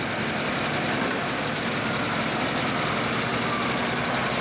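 International 1066 Pro Stock pulling tractor's turbocharged diesel engine running loud and steady, growing slightly louder over the few seconds.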